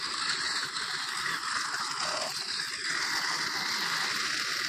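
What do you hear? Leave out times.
Stihl FS90R string trimmer cutting grass: a steady high hiss of the line whipping through the grass, with little of the engine's low tone.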